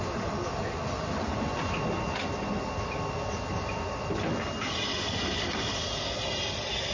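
Automatic rigid box wrapping and folding machine running: a steady mechanical noise with a thin high whine that stops about five seconds in, and a few sharp knocks, the loudest about four and a half seconds in.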